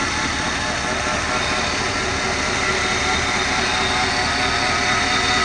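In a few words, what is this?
truck engine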